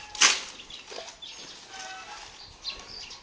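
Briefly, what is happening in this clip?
Birds chirping and calling in short whistled notes, scattered throughout.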